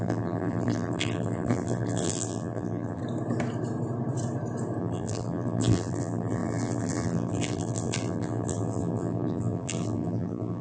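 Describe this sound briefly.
Close-miked eating sounds: wet chewing and mouth clicks and fingers picking at fried fish.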